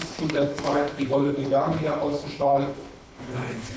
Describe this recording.
guided tour through sooneck castle (3), visitors on the spiral stairs to the first floor, different rooms, guide continues the tour, the city, the country & me: october 17, 2010